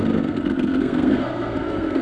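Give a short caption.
Enduro trail motorcycle engine being ridden, its revs rising and falling over and over.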